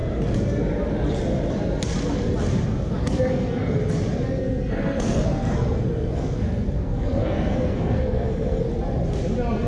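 Busy badminton hall: a steady, echoing din of many players' voices and movement, with a few sharp smacks of rackets hitting shuttlecocks at irregular moments.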